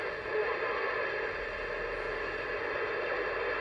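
Uniden Grant LT CB radio on receive, its speaker putting out a steady rush of static with faint steady whistles underneath.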